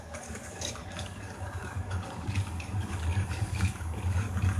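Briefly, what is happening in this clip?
Battery-powered toy freight train running round a loop of plastic track: a steady motor whir with the wheels rattling over the track joints.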